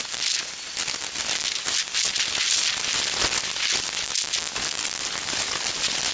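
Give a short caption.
Hammer striking rock.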